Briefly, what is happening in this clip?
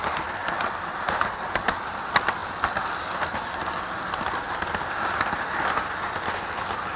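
Toy train running around its track, heard up close from a car riding on it.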